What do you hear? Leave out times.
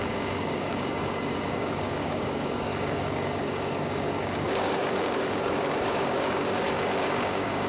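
Military transport aircraft's engines running, heard from inside the cabin with the rear cargo ramp open.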